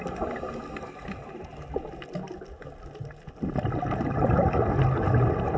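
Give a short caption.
A scuba diver's breathing heard underwater.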